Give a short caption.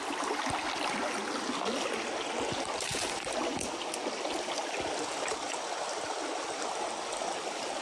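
Shallow rocky creek flowing, a steady babble of water over stones.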